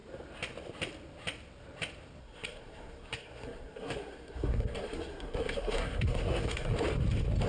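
Footsteps on dry, gravelly ground, first slow and spaced about half a second apart as sharp crunches. From about four and a half seconds in, quicker steps, with wind and movement rumbling on a body-worn action camera's microphone.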